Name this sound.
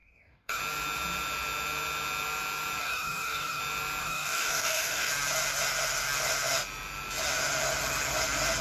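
rotary tool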